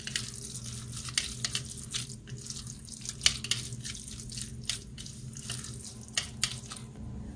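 Silicone spatula stirring moist grated zucchini in a glass bowl: faint, irregular wet squelches and light scrapes.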